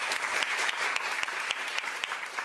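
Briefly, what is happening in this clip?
Audience applauding.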